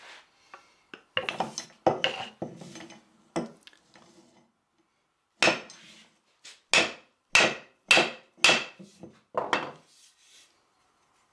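Wooden mallet striking the end of a wooden axe handle to drive it into the forged head of a shepherd's axe: a few softer knocks, then five sharp raps about half a second apart and a last lighter one.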